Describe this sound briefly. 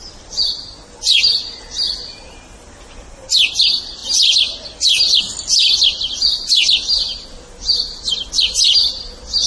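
House sparrow chirping.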